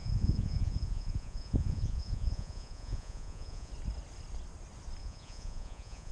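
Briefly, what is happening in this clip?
A steady, high insect trill, with irregular low thuds and rumbles from footsteps and handling on a body-worn microphone.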